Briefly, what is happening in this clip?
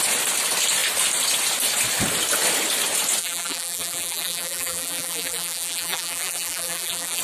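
Steady rain falling, with scattered sharp ticks of drops.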